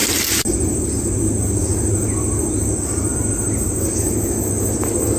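Forest insects chirring in a steady, high, thin drone. A brief rustling noise overlaps it at the start and cuts off abruptly under half a second in.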